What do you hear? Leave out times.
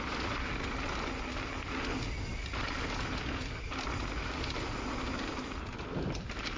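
Wind rushing over the camera's microphone while a mountain bike descends a dirt trail, with the tyres rolling and the bike rattling over bumps.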